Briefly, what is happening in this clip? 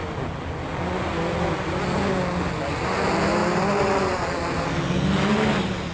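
Quadcopter's four electric motors and propellers buzzing overhead, the pitch wavering up and down as the motors change speed.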